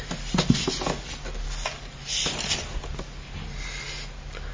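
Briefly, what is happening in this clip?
A cat's claws scratching and plucking at the sisal rope of a scratching post: irregular rasping scratches and small clicks, with a few sharper knocks, over a steady low hum.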